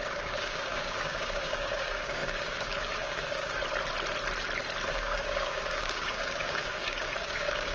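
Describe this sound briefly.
Steady water-like rushing noise, even throughout, with no distinct events standing out.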